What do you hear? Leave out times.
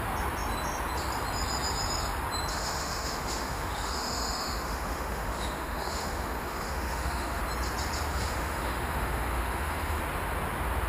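Insects chirping in fast pulsed trills that come and go in bouts, over a steady rushing hiss with a low rumble underneath.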